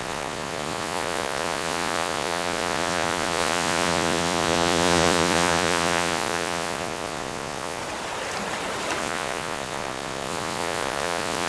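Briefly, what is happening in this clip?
Ocean surf breaking on the shore.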